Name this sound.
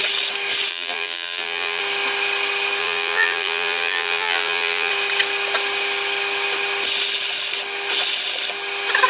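hammer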